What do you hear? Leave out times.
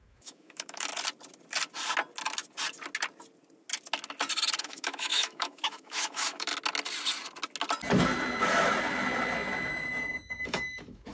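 Clicks and knocks of plastic housing parts and bolts being handled.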